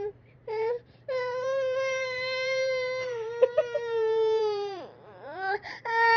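A baby crying: two short whimpering cries, then a long wailing cry whose pitch drops away as it ends, then another long cry after a brief catch of breath.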